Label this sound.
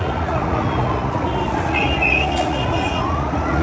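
siren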